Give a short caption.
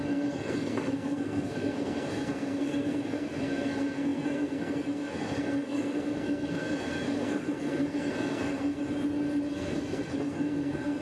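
A BNSF coal train's hopper cars rolling through a grade crossing: a steady rumble with wheels clattering over the rails.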